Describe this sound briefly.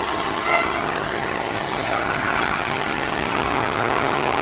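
Articulated city bus passing close by on the street, its engine and tyres running amid traffic.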